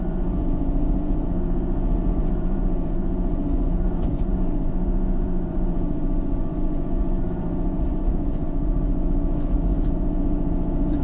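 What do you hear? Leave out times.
An engine running steadily at an even pitch, with no change in speed.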